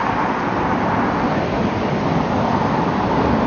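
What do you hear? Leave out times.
Tatra T3R.PLF tram passing close by on its rails.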